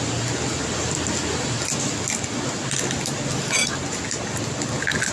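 An egg being cracked and its shell pulled apart over a ceramic bowl of oats: a scatter of sharp clicks and light taps starting about one and a half seconds in, one near the middle a little longer and rattly, over a faint low hum.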